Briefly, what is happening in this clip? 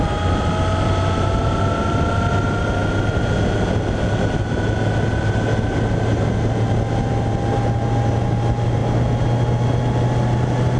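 A vehicle running at road speed: a steady engine drone under road and wind noise.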